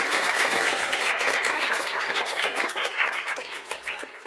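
Audience applauding: dense clapping that thins into scattered individual claps near the end.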